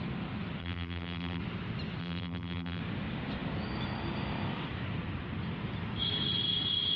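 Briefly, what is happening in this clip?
Steady outdoor background noise.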